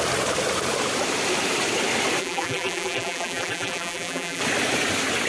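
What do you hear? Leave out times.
Shallow rocky stream rushing and splashing over stones in small cascades, close to the microphone.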